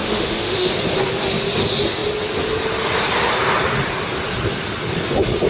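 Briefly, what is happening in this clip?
Lisbon tram running downhill, heard from inside the car: the wheels rumble and clack on the rails.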